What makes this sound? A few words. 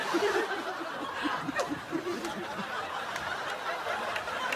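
laughter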